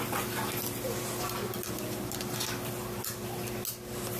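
Sharp, separate clicks and taps of small plastic pieces being handled on a clear plastic pegboard, about five over a few seconds, over a faint steady hum.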